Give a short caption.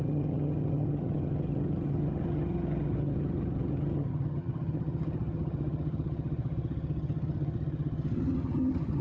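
Suzuki LT-R450 quad's single-cylinder four-stroke engine running steadily at riding speed.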